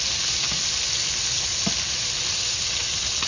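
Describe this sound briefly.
Strips of meat sizzling steadily in a hot frying pan, with a wooden spoon stirring them and knocking against the pan now and then.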